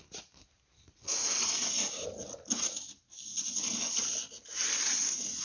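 Hissing from a nozzle in three main bursts of about a second each, with shorter hisses between them, like compressed air or an aerosol spray being let out.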